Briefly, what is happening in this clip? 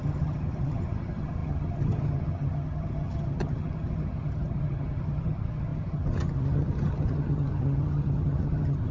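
Car cabin noise while driving on an open road: a steady low rumble of tyres and engine, with no hum from the newly replaced rear wheel bearing, meaning the fault is cured.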